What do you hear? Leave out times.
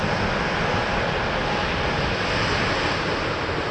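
Jet airliner engines: a loud rushing noise with a thin steady whine.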